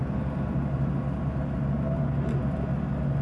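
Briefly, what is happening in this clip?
Steady low mechanical hum running throughout, with a few faint light clicks.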